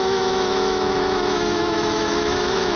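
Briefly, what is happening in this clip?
ZMR 250 mini quadcopter's brushless motors and propellers whining in flight, heard from the quad's own camera, the pitch rising and falling with the throttle.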